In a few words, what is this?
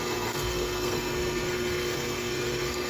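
electrical hum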